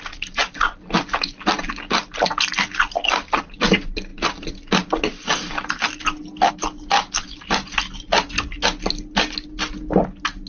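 Close-miked chewing and crunching of a mouthful of spicy braised seafood with bean sprouts: a fast, uneven run of wet crunches and clicks.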